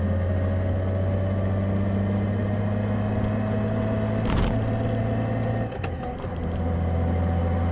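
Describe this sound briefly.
Honda GL1800 Goldwing's flat-six engine running under way, heard from the rider's helmet; the engine note climbs slowly under throttle and drops back briefly a few times.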